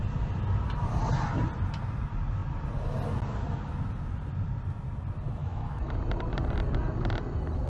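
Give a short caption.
Car driving recorded from a dashcam: steady engine and road rumble.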